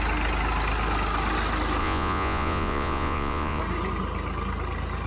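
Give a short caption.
Massey Ferguson 240 tractor's three-cylinder diesel engine running steadily as it pulls a cultivator and leveling plank across tilled soil.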